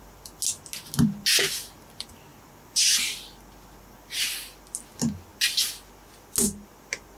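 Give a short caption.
Small Lego-compatible plastic bricks being handled and pressed together by hand. Sharp snapping clicks come at irregular intervals.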